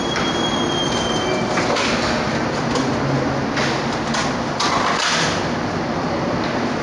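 A squirrel rummaging inside a lidded trash can, knocking against it with several sharp knocks and rattles; the loudest comes a little after four and a half seconds in. A steady background hum runs underneath.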